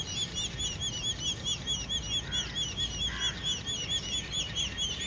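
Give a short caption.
High-pitched bird calls from an Indian grey hornbill family at the nest, calling to the male hornbill.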